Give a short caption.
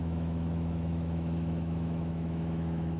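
Steady drone of a light plane's engine and propeller in level flight, heard from inside the cabin, over a constant hiss of rushing air.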